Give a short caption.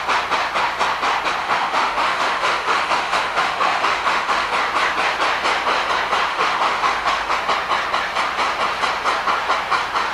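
Chesapeake & Ohio 614, a 4-8-4 steam locomotive, working hard, its exhaust chuffing in a fast, steady rhythm with a hiss of steam.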